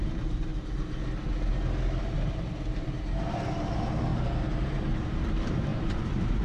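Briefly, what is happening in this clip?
John Deere tractor running and driving over cobblestones, heard from inside the cab: a steady engine drone with a rattling, clattering noise over it. A strange ringing that the driver suspects comes from the exhaust silencer.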